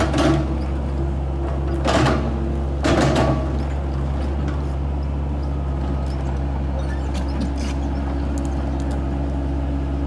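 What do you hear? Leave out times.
Excavator's diesel engine running steadily while it pushes a tree over.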